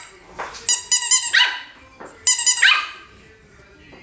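Short runs of squeaks from a squeezed squeaky toy ball, each answered by a Yorkshire terrier puppy's high-pitched, rising yip, twice.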